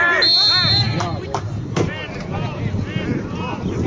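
Referee's whistle: one shrill, steady blast about half a second in, lasting about half a second, blown for a foul in the penalty area. Players' raised voices shout around it, with a few sharp knocks.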